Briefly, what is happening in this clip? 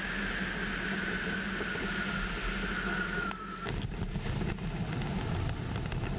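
Weight-shift ultralight trike's engine and propeller running steadily in low flight, the pitch easing slightly lower.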